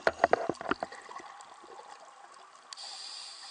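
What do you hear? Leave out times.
Scuba regulator breathing heard underwater through a camera housing.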